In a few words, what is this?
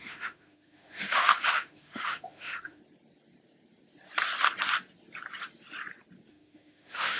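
crochet hook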